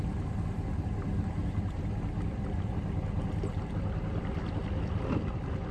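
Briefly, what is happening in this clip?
Outboard motors running steadily as fishing boats travel on the river, with a constant low engine drone mixed with water noise.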